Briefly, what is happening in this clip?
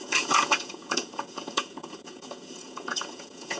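Plastic snack bag crinkling and rustling as it is pulled open and handled, in irregular short crackles.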